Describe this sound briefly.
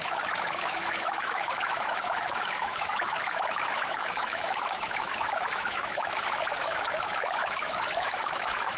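Creek water flowing over stones, a steady babbling and trickling that never lets up.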